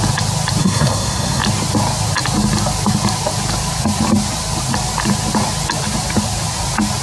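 Low steady rumble with scattered small clicks and ticks, a few sharper ones around the middle; no animal calls.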